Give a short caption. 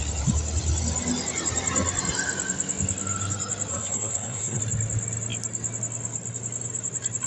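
Steady high-pitched chirring of crickets, with a few light clicks from rocker arms being set into a Toyota 2TR-FE cylinder head.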